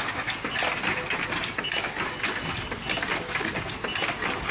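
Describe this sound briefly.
Automatic transformer magnetic-core assembly machine running: a fast, continuous clatter of many small mechanical clicks from its moving parts.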